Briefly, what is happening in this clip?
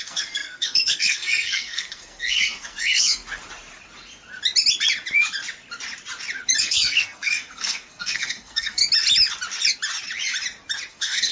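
Many cage birds, cockatiels among them, chirping, whistling and squawking without pause, the calls overlapping.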